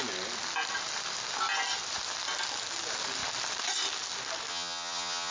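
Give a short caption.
Korean green-onion pancake (jeon) sizzling in oil on a flat griddle, with the occasional sharp tap and scrape of a metal spatula pressing it down.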